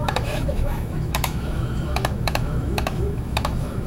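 Computer keyboard keys clicking: about a dozen separate keystrokes, some in quick pairs, over a faint background hum.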